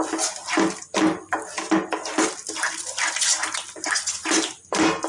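Wooden spatula pushing and scraping a thick, wet beetroot halwa mixture around a nonstick pan, with squelching strokes about twice a second. The added sugar has melted and loosened the mixture, which is being stirred until it thickens.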